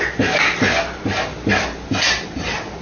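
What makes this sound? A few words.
cat scratching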